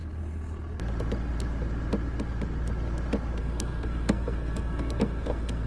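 Bass boat outboard motor running at low speed in gear: a steady low hum that steps up slightly about half a second in, with short knocks about twice a second.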